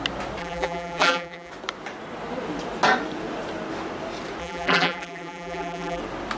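Metal floor grating clanking underfoot: three sharp metallic clanks roughly two seconds apart, each ringing briefly.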